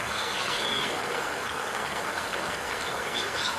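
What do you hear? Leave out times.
Small songbirds chirping in short, quick notes.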